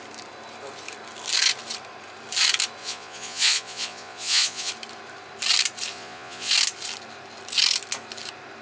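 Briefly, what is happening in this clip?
Kitchen scissors snipping a sheet of dried nori seaweed into thin strips.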